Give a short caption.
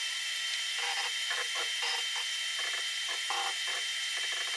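Tormach 1100MX CNC mill's axis drives moving the table in short jog bursts while a dial indicator is brought to zero, over the machine's steady high-pitched hum.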